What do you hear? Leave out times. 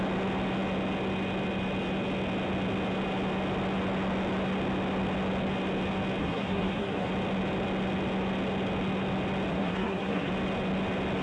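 Steady, very loud hum and whine of a model aircraft's motor and propeller in flight, picked up by a camera mounted on the aircraft itself.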